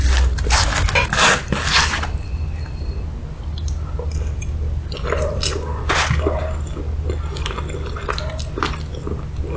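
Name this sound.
chewing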